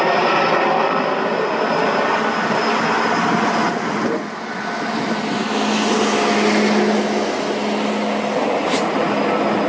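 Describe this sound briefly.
Sikorsky S-64 Skycrane helicopter flying close by, its twin turboshaft engines and rotors running loud and steady.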